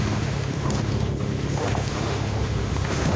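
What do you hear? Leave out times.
Shallow seawater sloshing and splashing around a person wading and bathing among rocks, with a steady low hum underneath.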